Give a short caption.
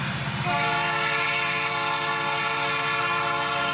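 Union Pacific EMD SD70M diesel locomotives with 16-710 prime movers roar past pulling a freight train.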